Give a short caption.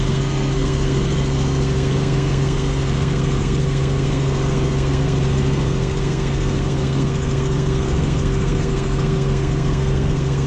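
Helicopter in flight.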